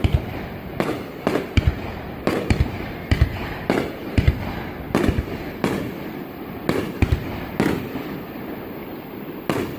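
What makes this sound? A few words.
fireworks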